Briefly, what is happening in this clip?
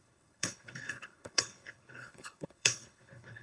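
A metal spoon clinking and scraping against a plate as food is scooped up. There are four sharp clinks.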